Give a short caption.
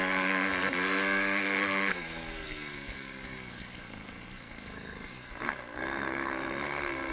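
Dirt bike engine under way, its pitch repeatedly climbing and dropping as the rider twists the throttle and shifts gears.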